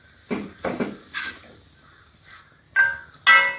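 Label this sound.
spatula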